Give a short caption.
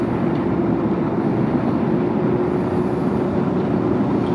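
Steady drone of a RO-RO ship's engines as the ship gets under way.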